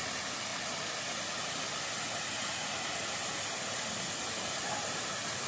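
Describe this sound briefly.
Waterfall in full flow.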